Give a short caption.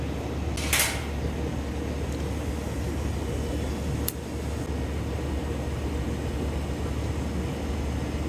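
Steady low mechanical hum of background machinery.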